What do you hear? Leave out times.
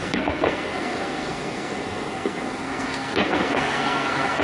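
Fireworks display.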